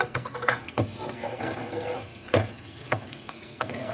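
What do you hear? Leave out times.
Chopped garlic sizzling in hot oil in a metal kadhai, being fried to light brown, while a steel ladle stirs it, clinking and scraping against the pan several times.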